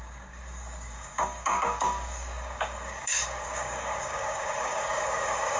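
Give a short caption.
A wooden spoon knocks and clinks against a cooking pot several times as a vinegar pickling brine is stirred.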